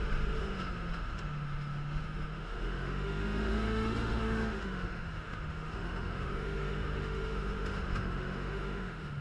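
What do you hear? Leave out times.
Side-by-side UTV engine heard from inside the cab, driving on sand, its pitch rising and falling repeatedly as the throttle is eased off and opened again.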